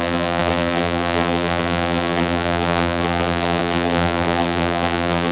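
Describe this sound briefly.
Fast water of a small rocky hill river rushing in shallow rapids between boulders.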